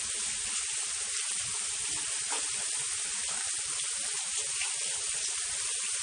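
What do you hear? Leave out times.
Heavy rain falling steadily on paved ground: an even, unbroken hiss.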